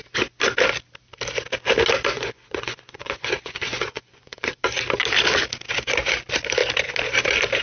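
Toy packaging being unwrapped and handled: rapid, irregular crackles and rustles of plastic and paper, busiest in the second half.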